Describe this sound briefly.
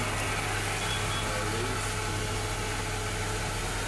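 Rosenbauer fire truck's pump and engine running steadily, with water rushing out of a hose and splashing.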